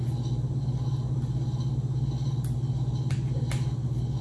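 A steady low hum from a running motor or appliance, with a few light clicks in the second half.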